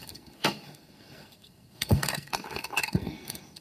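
Tech deck fingerboard clicking and clattering as it is flicked for a kickflip: a single sharp click, then a quick cluster of clicks about two seconds in, followed by lighter ticks.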